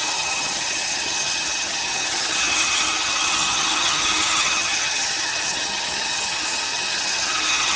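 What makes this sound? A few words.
hair dryer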